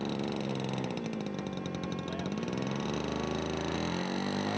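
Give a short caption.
Glow-fuel (nitro) engine of a radio-control model plane running, its pitch rising and falling with the throttle as it taxis.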